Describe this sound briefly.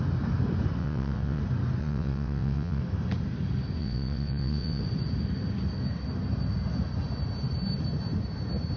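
Freight cars of a BNSF manifest train rolling past close by: a loud, steady rumble of steel wheels on the rail.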